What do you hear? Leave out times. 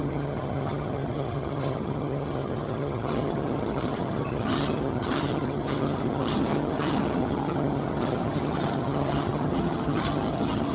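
A train rolling along the track, its wheels clicking on the rails over a steady rumble that grows gradually louder as it comes closer.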